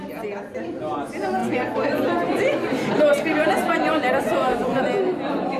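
Several people talking at once in a classroom: overlapping chatter that swells in over the first second or so and eases slightly near the end.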